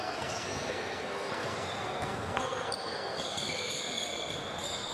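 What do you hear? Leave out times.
Basketball game sounds in a large, echoing gym: a ball bouncing on the hardwood court, mixed with players' and spectators' voices and scattered short high squeaks throughout.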